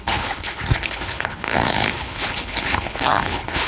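Zipper on a small black fabric pouch being pulled, in two short zips about a second and a half apart, with light clicks from handling the bag.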